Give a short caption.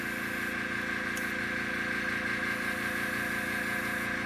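Airbrush compressor motor running with a steady hum as the airbrush mists clear flat lacquer.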